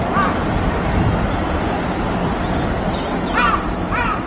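A crow cawing: one caw about half a second in, then a quick run of caws near the end, over a steady low rumble.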